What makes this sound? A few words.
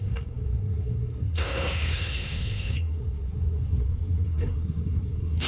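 aerosol spray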